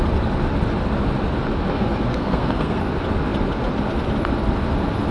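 Inside a moving city transit bus: the steady low rumble of the bus's engine and road noise, with a couple of faint clicks or rattles near the middle.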